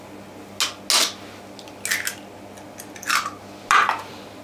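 An egg being tapped against the rim of a clear food-processor bowl and its shell cracked open: a handful of short, sharp taps and cracks, the sharpest about four seconds in.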